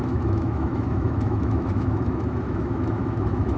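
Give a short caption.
48-volt Club Car DS golf cart driving along a street: its running and tyre noise builds as it pulls away and picks up speed, holds steady.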